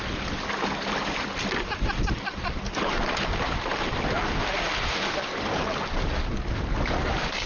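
Wind buffeting the microphone over the low, steady rumble of a fishing boat's engine and water moving past the hull. About one and a half seconds in there is a brief run of quick, evenly spaced pitched clicks.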